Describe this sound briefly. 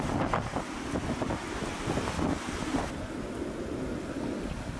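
Wind buffeting the microphone outdoors, a rumbling rush that rises and falls in uneven gusts.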